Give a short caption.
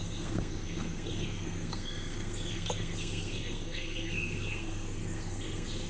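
Forest ambience.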